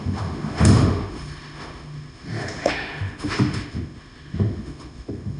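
A hard plastic tool case being set down on a foam-board sign panel as a weight: a dull thump about half a second in, a sharp click about two and a half seconds in, then a few lighter knocks as it is shifted into place.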